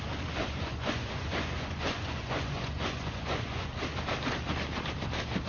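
Footsteps in rubber boots wading through a thick layer of fallen leaves, a quick irregular run of rustling crackles, over a steady low rumble.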